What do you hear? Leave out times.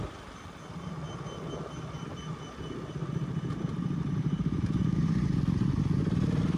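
Motorcycle engine running on the move.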